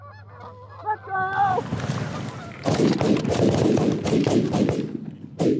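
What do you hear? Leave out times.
Canada geese honking in a long, rapid, steady series.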